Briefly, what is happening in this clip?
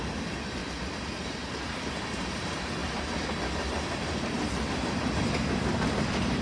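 Freight cars of a Union Pacific manifest train rolling past close by.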